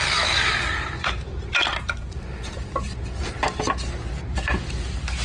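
Ryobi miter saw's blade winding down and fading away, then a few light knocks of a wooden board being set against the saw's fence. Near the end the motor is switched on suddenly and its whine starts to rise as the freshly fitted blade spins up.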